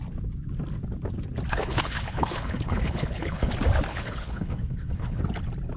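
Splashing water with wind rumbling on the microphone, the splashing loudest about one and a half seconds in.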